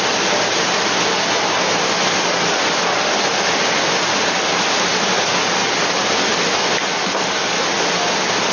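Steady rush of running water that fills the background, with a couple of faint knocks about seven seconds in.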